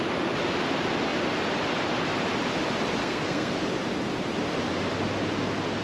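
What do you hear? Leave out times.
Steady rush of water pouring over a river dam's waterfall, an even, unbroken noise of falling water.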